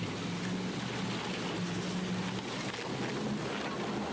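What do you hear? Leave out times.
An off-road SUV's engine running hard, its pitch rising and falling as it revs, under a loud rushing hiss.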